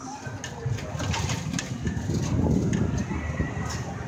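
Irregular clicks and creaks from a swinging Ferris-wheel car and its steel frame as the wheel turns, over a low rumble.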